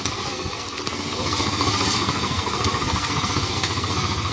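Swaraj tractor's diesel engine running steadily under load as it pulls a trolley piled with sugarcane, with a low, even beat. It grows a little louder about one and a half seconds in.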